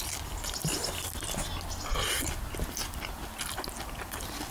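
Biting into and chewing a hard-shell taco, with a few sharp crunches of the fried corn shell followed by softer chewing.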